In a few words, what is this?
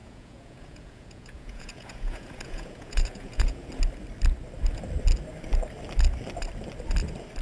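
footsteps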